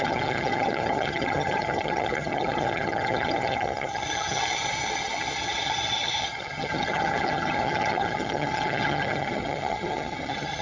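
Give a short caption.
Scuba regulator breathing heard underwater.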